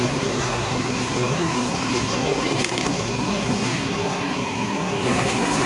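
Supermarket room noise: a steady hum of refrigerated cases and air handling, with a faint held tone over it.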